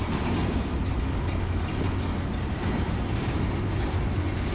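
Double-stack intermodal well cars of a long freight train rolling slowly past, a steady rumble of steel wheels on rail.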